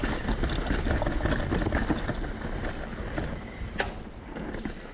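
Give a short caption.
Santa Cruz V10 downhill mountain bike ridden fast down a rough trail: a continuous rush of tyre and wind noise that swells and dips.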